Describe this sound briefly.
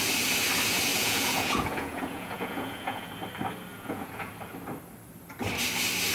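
Miele W Classic front-loading washing machine drum tumbling wet laundry, a steady hiss of water with small scattered knocks and sloshes.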